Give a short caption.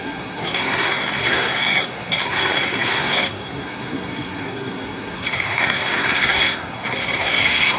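Belt grinder running with a steel knife blade pressed against the abrasive belt in repeated grinding passes, throwing sparks.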